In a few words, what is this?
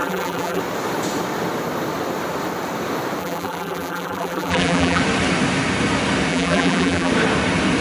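gas burner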